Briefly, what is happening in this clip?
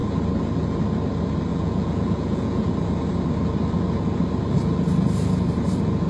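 Steady, even engine-like rumble with a constant hum and no change in speed.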